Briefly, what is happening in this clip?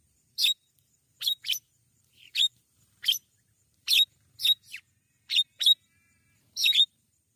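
Javan myna (jalak kebo) calls.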